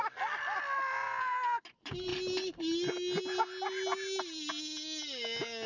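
A person's voice, first in quick, speech-like phrases, then holding one long wailing note that steps down in pitch near the end.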